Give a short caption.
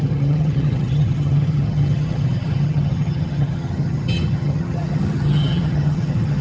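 Steady rumble of road traffic with a few car or motorbike horn toots.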